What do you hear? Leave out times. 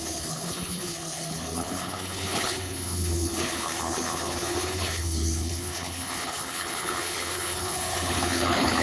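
Electric Blade Fusion 550 RC helicopter in flight: rotor blades and motor whine going up and down in pitch and loudness with several louder swells as it manoeuvres.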